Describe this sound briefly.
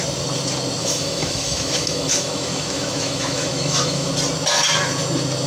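Metal spoon lightly clicking and scraping on a stainless steel tray as it picks boiled fish flesh off the bones.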